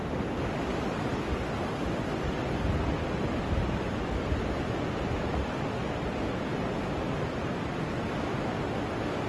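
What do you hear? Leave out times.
The Indus River swollen with floodwater, rushing past in a steady, even wash of noise.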